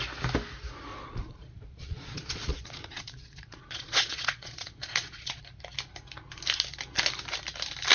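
Foil wrapper of a trading card pack being torn open and crinkled by hand: irregular crackling rustles, busiest near the end.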